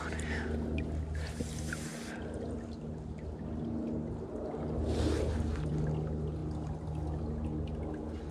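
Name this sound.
creek water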